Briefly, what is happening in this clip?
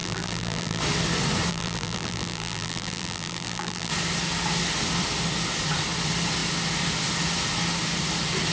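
Food sizzling in a frying pan on a gas stove while being stirred with a utensil, with a few faint light scrapes and taps. A steady low hum runs underneath.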